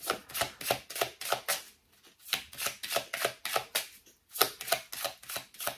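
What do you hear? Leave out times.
Oracle cards being shuffled by hand: soft card-on-card flicks and rustles in short bursts, with brief pauses between them.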